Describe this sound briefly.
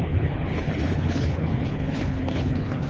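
Cabin noise of a GAZ Next minibus on the move: steady low engine drone and road rumble, with a few light rattles.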